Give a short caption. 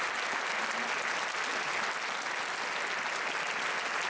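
Concert audience applauding steadily, a dense, even clapping from a full hall.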